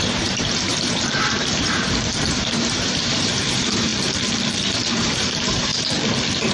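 Breadcrumb-coated chicken kofta frying in hot oil in a shallow pan: a faint, steady sizzle with scattered crackles, and a few light clicks as the pieces are turned with a fork.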